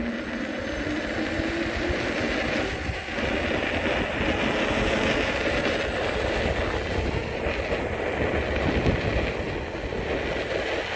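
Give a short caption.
Steady rushing and rumbling noise of riding along a street: wind and road noise on the microphone.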